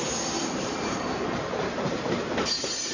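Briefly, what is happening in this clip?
Freight train cars rolling past on the rails: a steady rumble of steel wheels, with short high-pitched wheel squeals coming and going.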